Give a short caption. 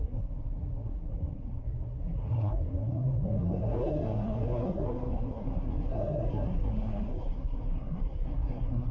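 BMW 335i's turbocharged 3.0-litre straight-six and AC Schnitzer rear-silencer exhaust, heard from inside the cabin under hard acceleration over a steady low drone.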